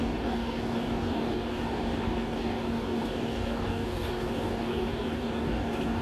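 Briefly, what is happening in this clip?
Steady hum of a running electric fan.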